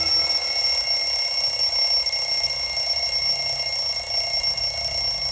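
A steady high-pitched ringing made of several held tones, unchanging throughout.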